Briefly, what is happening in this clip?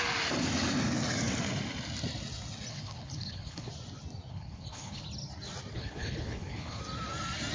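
Traxxas X-Maxx 8S electric RC monster truck driving over grass, its brushless motor and drivetrain whining up and down as it accelerates and slows.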